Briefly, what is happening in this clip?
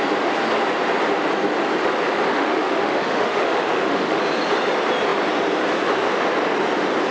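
A New York City subway train pulls into the station and slows to a stop.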